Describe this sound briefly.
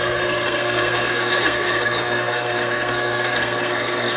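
Benchtop drill press switched on and running steadily as its bit drills metal through a pinning jig on a rifle's front sight.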